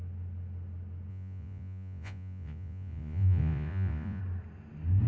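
Freshly rebuilt Ford 5.4-litre three-valve V8 running at a steady hot idle, heard from inside the cab, then revved up briefly about three seconds in and again near the end. Two small clicks come a little after two seconds.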